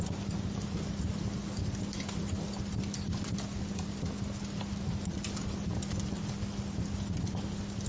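Wood fire crackling faintly, with scattered irregular pops and snaps over a low steady hum.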